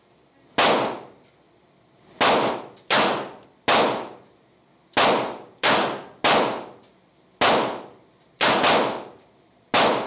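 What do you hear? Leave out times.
Gunshots echoing in an indoor shooting range: about a dozen sharp reports, irregularly spaced, each with a short ringing decay. Six of them are from a Smith & Wesson Model 12 aluminum-frame .38 Special snub-nose revolver fired slow-fire; the extra reports are more than its six rounds.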